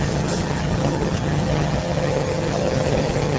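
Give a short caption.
Hurricane eyewall wind blowing hard with driving rain, the gusts buffeting the microphone.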